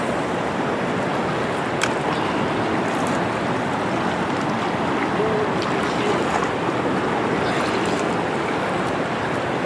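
Steady rush of a fast-flowing river current, with a few faint clicks.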